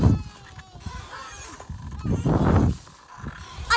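Wind buffeting a handheld phone's microphone as a child swings back and forth on a swing, in two rushes about two and a half seconds apart.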